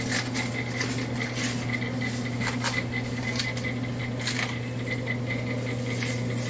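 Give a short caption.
Steady low hum of a supermarket's refrigerated meat display case.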